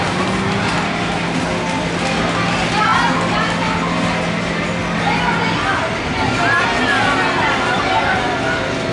Soundscapes > Indoors
Arcade games area. (Take 1) I made this recording in Xentro mall, located in Calapan city (Oriental Mindoro, Philippines). One can hear the atmosphere of the noisy arcade games area, with kids and teen-agers playing. Recorded in August 2025 with a Zoom H5studio (built-in XY microphones). Fade in/out applied in Audacity.